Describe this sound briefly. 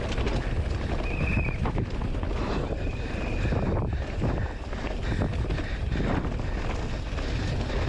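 Wind buffeting the camera microphone and a downhill mountain bike running fast over a rough dirt trail, its tyres rumbling over dirt and leaves and the bike rattling over bumps. A few short high squeals sound now and then.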